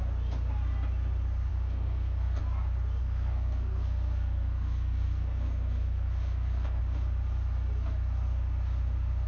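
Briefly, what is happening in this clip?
An engine running steadily at idle, a constant low drone.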